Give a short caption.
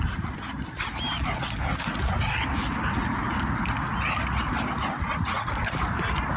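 Two dogs, a Kerry Blue terrier and a young Pointer, chasing each other on grass: dog play sounds with a few short sharp noises, over a low steady rumble.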